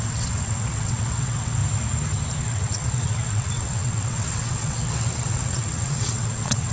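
Outdoor ambience: a steady low rumble under a constant high-pitched insect drone, with a few faint clicks, one sharper near the end.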